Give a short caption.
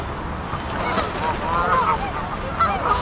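A flock of Canada geese honking and calling, many short calls overlapping without a break.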